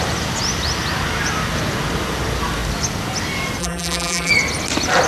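Birds chirping over open-air background noise, then near the end a single sharp crack of a cricket bat hitting the ball.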